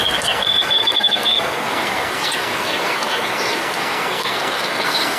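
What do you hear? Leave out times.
Stream water running steadily.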